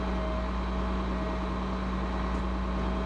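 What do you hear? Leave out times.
Ford F8000's 8.3-litre six-cylinder diesel engine running steadily, its pitch stepping up and down several times as the hydraulic aerial boom is worked.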